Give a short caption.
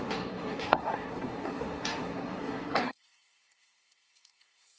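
A few sharp metallic clinks and knocks as a spoked front wheel is handled and set between the fork legs of a Harley-Davidson Shovelhead, over a steady workshop hum.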